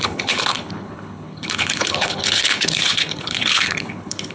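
Clear plastic bag crinkling and crackling as a squishy toy donut is handled inside it, in two spells with a short lull between them about half a second in.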